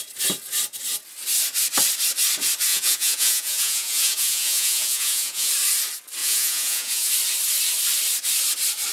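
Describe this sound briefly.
Rapid strokes of scrubbing on a cast iron skillet.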